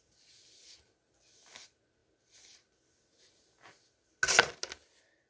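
A comb pulled through straight hair, several short brushing strokes about a second apart, then a louder clatter of handling about four seconds in.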